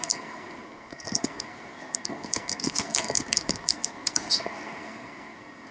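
Typing on a computer keyboard: a quick, irregular run of key clicks starting about a second in and thinning out near the end.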